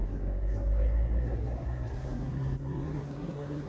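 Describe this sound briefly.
Moving car heard from inside the cabin.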